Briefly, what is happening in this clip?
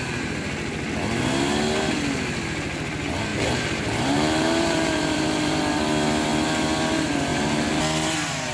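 Chainsaw cutting into a log, its engine revving up and dropping back again and again as the chain bites into the wood and eases off.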